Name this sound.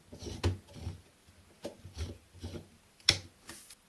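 metal parts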